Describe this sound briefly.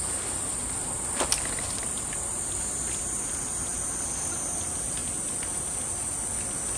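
Insects droning steadily at a high pitch, with a few sharp clicks or knocks scattered through it.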